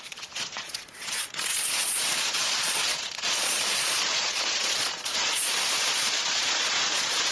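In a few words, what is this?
cat tunnel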